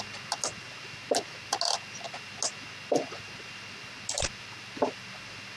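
Computer mouse clicking and its scroll wheel ticking: a dozen or so short, irregular clicks, the sharpest about four seconds in.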